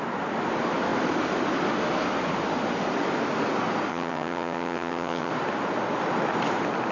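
A steady rushing noise, even in level throughout, with a faint high thin whine above it and a few faint ticks near the end.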